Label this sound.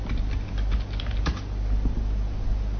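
computer keyboard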